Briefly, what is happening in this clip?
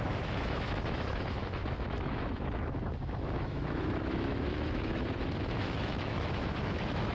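Wind rushing over the microphone of a riding motorcycle, over the KTM 1290's V-twin engine running at cruising speed.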